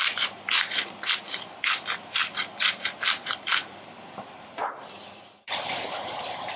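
Pepper mill being twisted by hand over raw chicken: a quick run of short gritty grinding cracks, about two or three a second, that stops about three and a half seconds in. A faint steady hum follows.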